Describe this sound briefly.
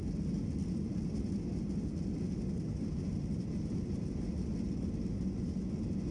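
Cabin noise inside a Ryanair Boeing 737-800 during the takeoff roll and liftoff: the jet engines at takeoff thrust together with the rumble of the wheels on the runway, a loud, steady, low rumble.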